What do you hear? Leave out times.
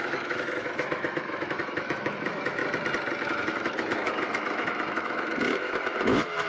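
Yamaha Blaster's air-cooled two-stroke single-cylinder engine, freshly rebuilt with a new Namura piston, running steadily.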